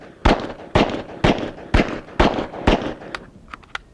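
H&K VP70Z 9mm blowback pistol firing seven shots in steady succession, about two a second. A few light clicks follow near the end as firing stops on a round that fails to go off, a dud.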